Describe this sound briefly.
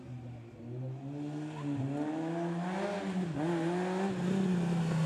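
Peugeot 106 N2 rally car's four-cylinder petrol engine worked hard on a special stage. The revs climb repeatedly and fall sharply at each gear change or lift, several times.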